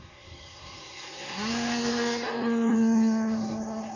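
Radio-controlled model jet flying past: a rushing noise with a steady hum that builds from about a second in, is loudest near the end, then starts to fade as it passes.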